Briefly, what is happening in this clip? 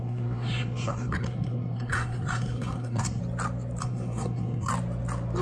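Close-miked crunching and chewing of a snack: a string of short, irregular crunches over a steady low hum.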